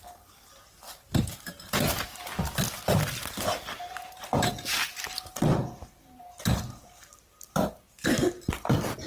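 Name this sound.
knocking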